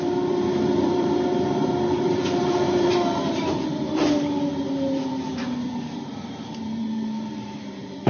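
Flex-shaft rotary tool running free with a steady whine, its pitch falling slowly over the last five seconds or so as the motor slows. A short knock comes near the end.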